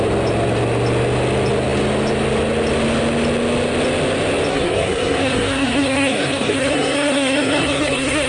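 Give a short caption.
Porsche Cayenne 958's 4.2 V8 TDI diesel under full load on a chassis dyno.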